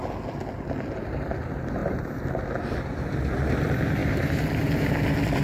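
RC model airplane's motor drone, growing steadily louder as the plane approaches, over some wind noise on the microphone.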